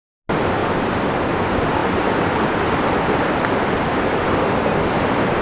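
Waterfall: a steady, even rush of falling water that starts suddenly after a brief silence.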